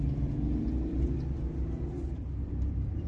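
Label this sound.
airboat engine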